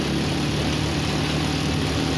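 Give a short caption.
Motorcycle engine running at a steady cruise with heavy wind noise over the microphone.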